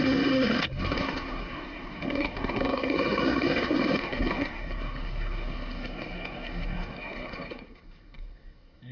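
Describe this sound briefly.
Two-stroke dirt bike engine revving up and down over and over as it is ridden across rough ground.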